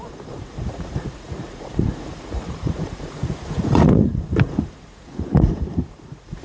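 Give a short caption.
Paintball pistol fire: single sharp cracks.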